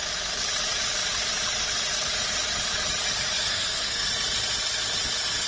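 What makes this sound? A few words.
diesel engine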